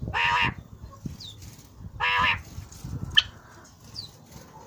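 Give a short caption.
Male common quail giving its mating call.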